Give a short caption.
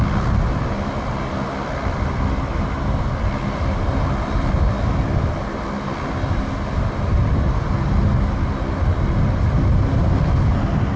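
Ground engine run of a Saab 340B's twin GE CT7 turboprop engines, both propellers turning. A steady loud drone with a low rumble that swells and eases several times.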